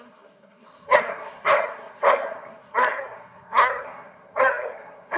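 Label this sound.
dog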